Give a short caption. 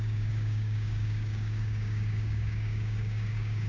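Very heavy rain hitting the roof and windscreen of a Toyota, heard inside the cab as a steady hiss over the low, even drone of the engine and tyres on the wet road.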